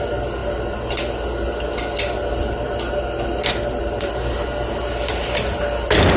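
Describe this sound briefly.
Small clicks of a brass case and bullet being set into the shell holder of an RCBS single-stage reloading press.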